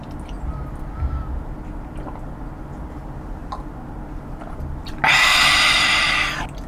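A man downs a shot of soju, then lets out a loud, raspy exhale of satisfaction about four and a half seconds in that fades over a second or so. A shorter breath follows shortly after.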